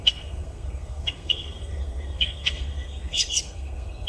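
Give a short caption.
Wild birds calling and chirping: scattered short, sharp calls.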